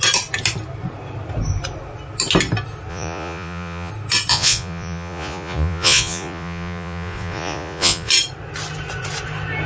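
Metal spoon clinking and scraping against a ceramic plate as chicken pieces are scooped into a bread roll: sharp clinks, often in pairs, every second or two.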